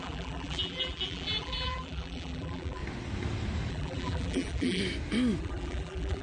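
Street traffic rumbling steadily, with a few short horn beeps between about a half and one and a half seconds in and a brief call from a voice, rising and falling in pitch, around four and a half seconds in.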